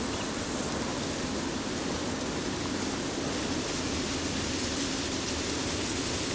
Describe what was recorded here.
sitting at the lake and listening to white noises of reeds